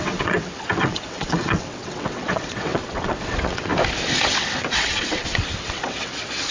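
Dishes being washed by hand: water trickling from a water jug's spigot over a bowl and utensils, with small clinks and scrapes.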